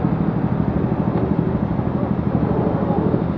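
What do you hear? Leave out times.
Road traffic with a steady low engine hum, heard from a cyclist's helmet camera.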